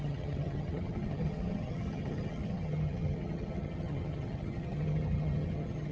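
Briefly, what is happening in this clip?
A 2017 Alexander Dennis Enviro 200 MMC single-decker bus's diesel engine and running noise, heard from inside the passenger saloon as a steady low drone, with a few brief changes in engine pitch.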